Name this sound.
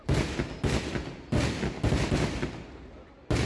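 fireworks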